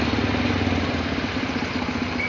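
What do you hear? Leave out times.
Vehicle engine running steadily on the move along a road, with a fast even throb.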